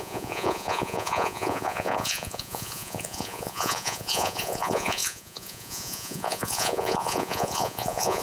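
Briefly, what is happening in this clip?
Close-miked chewing and biting of octopus skewers.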